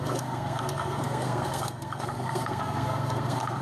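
Motorcycle engine running steadily at low speed, heard from on the bike, with scattered short clicks and knocks as it jolts along a rough dirt street.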